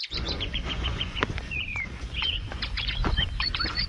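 Wild birds calling in dry woodland: many short, sharp chirps and a few brief falling whistles from more than one bird, starting just after a short gap at the very beginning.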